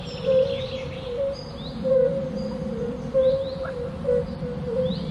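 Birds calling in a natural ambience: short chirps and quick falling whistles repeating every second or so, over a steady low hum.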